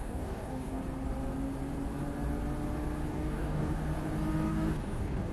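BMW E36 engine heard from inside the cabin, pulling hard under acceleration with its pitch rising steadily, then a gear change about four and a half seconds in, after which it pulls again at a lower pitch.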